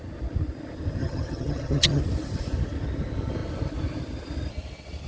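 Steady low rumble of a car driving along a paved road, heard from inside the cabin, with one brief click partway through.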